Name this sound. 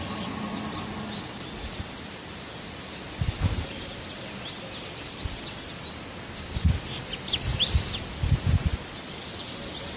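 ambient noise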